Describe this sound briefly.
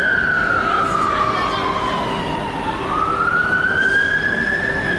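Fire engine siren on the wail tone: the pitch climbs.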